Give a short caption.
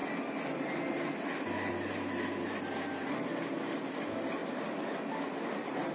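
A train running along the track: a steady rumble with a constant low hum.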